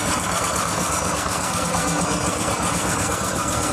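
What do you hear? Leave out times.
Road roller's diesel engine running steadily with a fast, even chug as the steel drum rolls.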